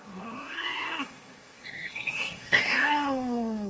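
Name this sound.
poultry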